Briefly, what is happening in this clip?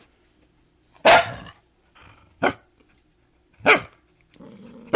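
Small puppy barking: about seven short, high barks.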